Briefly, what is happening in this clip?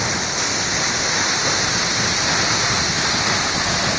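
Galaboda waterfall pouring onto rock, a steady close rushing of falling water.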